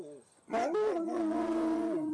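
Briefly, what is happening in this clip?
Siberian husky howling.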